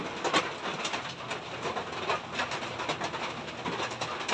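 Rain falling on the roof: a steady hiss with many small ticks of drops.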